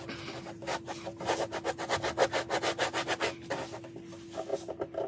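Quick back-and-forth rubbing strokes on the non-skid sheet being worked onto the boat deck, about six a second for two seconds in the middle, with scattered strokes before and after.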